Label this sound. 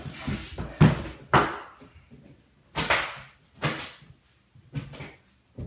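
handling noise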